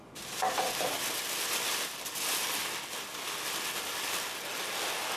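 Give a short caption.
A couple of light clicks from a clear plastic box being handled.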